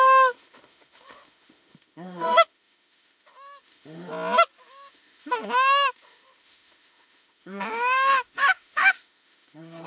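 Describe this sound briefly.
Canada goose honks and clucks: an irregular string of about twenty loud calls, each breaking sharply in pitch.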